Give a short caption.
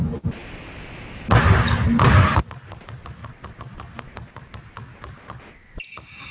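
Basketballs dribbled on a hard court during a crossover ball-handling drill.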